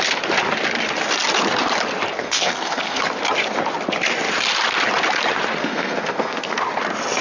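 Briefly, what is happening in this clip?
Thin first ice breaking, cracking and crunching against the hull of an inflatable kayak and its paddle as the kayak is pushed through the ice sheet: a dense, irregular run of sharp crackles and snaps.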